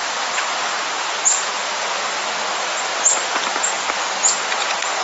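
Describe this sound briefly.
Woodpecker pecking at a suet block in a wire cage feeder.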